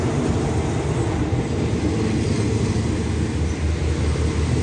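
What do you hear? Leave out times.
Alsthom diesel-electric locomotive 4140 bringing an express passenger train into the station.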